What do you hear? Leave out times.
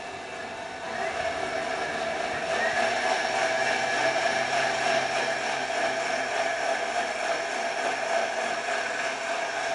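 Thermomix kitchen machine blending frozen berries, nuts, honey and water into a thick ice-cream-like mix: a steady motor whine with the churn of the blades.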